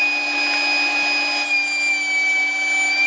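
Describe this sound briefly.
DeWalt benchtop thickness planer running with a high, steady whine.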